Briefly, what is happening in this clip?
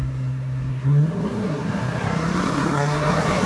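Dodge Challenger R/T's 5.7-litre Hemi V8 heard from inside the cabin while driving: a steady cruise.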